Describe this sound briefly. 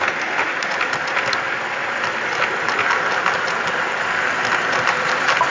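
OO gauge model diesel locomotive and coaches running on the track: a steady motor whirr with many sharp wheel clicks over the rail joints.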